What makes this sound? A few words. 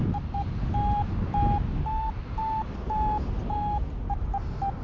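variometer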